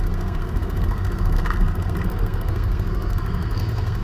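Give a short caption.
Steady low rumble of wind buffeting a handlebar-mounted camera's microphone and bicycle tyres rolling on asphalt, with a few light clicks.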